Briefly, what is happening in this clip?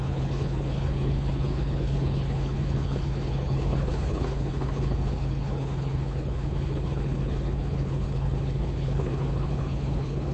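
Helicopter in steady cruise flight heard from inside the cabin: a loud, even drone of rotor and turbine with a strong low hum and a faint high whine.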